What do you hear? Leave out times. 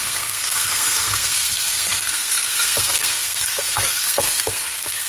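Green banana chunks and minced meat sizzling in a non-stick saucepan on a gas flame, stirred with a wooden spoon. The spoon knocks sharply against the pan a few times over the steady sizzle.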